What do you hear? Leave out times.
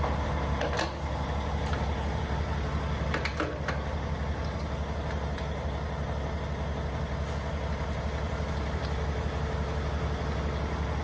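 Diesel truck engine idling steadily with a low rumble.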